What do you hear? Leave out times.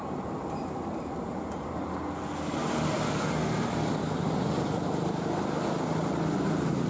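Airliner jet engine rumble: a fainter, steady rumble from a jet climbing away.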